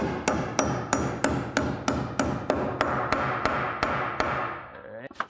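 Hand hammer driving a nail through a wooden sub fascia board into a rafter tail: a quick steady run of blows, about three to four a second, that tails off and stops near the end.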